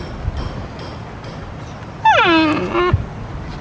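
A dog gives a single whine, just under a second long, about two seconds in; its pitch falls steeply as it goes.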